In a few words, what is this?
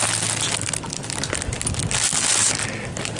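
plastic wrap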